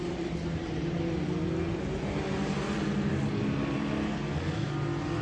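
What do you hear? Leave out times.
Several Reliant Robin three-wheeler banger cars racing, their small four-cylinder engines revving up and down at different pitches as they lap.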